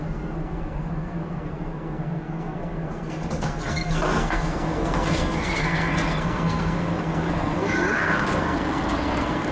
elevator from ground floor to 1st level
Berlin, Germany, 20 February 2011, 16:50